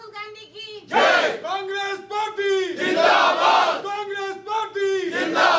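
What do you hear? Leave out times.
A group of people chanting a political campaign slogan in unison.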